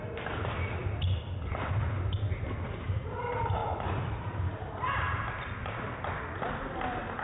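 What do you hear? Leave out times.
Large-hall ambience during a stoppage of play: indistinct voices with scattered thuds and taps.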